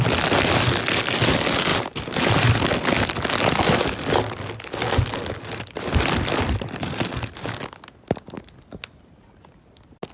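Packaging crinkling and rustling as it is handled, thinning out to a few soft clicks and a brief near-silence near the end.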